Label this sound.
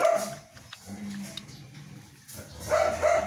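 dog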